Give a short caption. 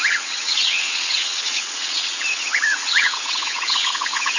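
Nature ambience of frogs, insects and birds: low pulsing trills, higher buzzy trills and scattered chirps over a steady hiss.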